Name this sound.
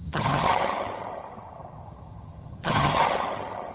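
pistol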